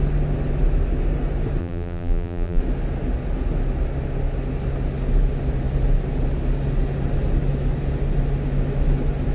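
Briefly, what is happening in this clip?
A one-ton truck cruising at highway speed, heard from inside its cab. The engine hums steadily over continuous tyre and road rumble.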